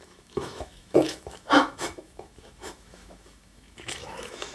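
A woman laughing with a mouthful of pizza, in a few short muffled bursts in the first two seconds, with soft chewing sounds around them and a softer stretch near the end.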